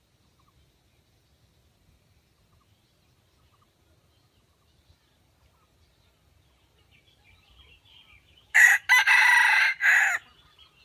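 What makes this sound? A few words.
rooster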